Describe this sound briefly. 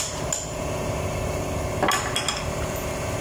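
Metal clinks and taps of a spanner on the bolts and pipe connections of a shell-and-tube refrigeration condenser being dismantled. They come in scattered knocks.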